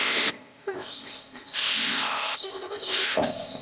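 Aerosol sheep marker spray can hissing in two short bursts, about three-quarters of a second each, as a number is sprayed onto a lamb's fleece. Birds chirp between and after the bursts.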